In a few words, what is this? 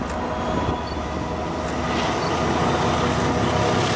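freight train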